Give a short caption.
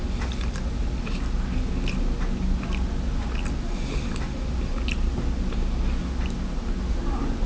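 A person chewing a mouthful of oven-baked Cinnamon Toast Crunch Bites, a pastry with a crunchy cinnamon-sugar crust, close to the microphone. Small, irregular crunches and mouth clicks run all through it.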